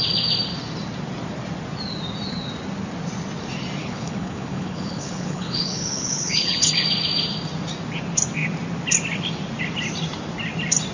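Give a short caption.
Small birds chirping in short high notes.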